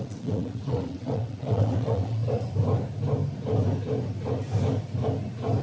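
Bystronic Bysprint Pro 4020 laser cutter, retrofitted with a 6 kW fiber laser source, cutting 5 mm mild steel with oxygen assist gas: a steady hiss with a regular pulsing about four times a second.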